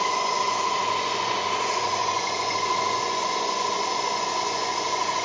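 ROIDMI X30 Pro cordless stick vacuum cleaner running steadily: a constant high motor whine over an even hiss of air.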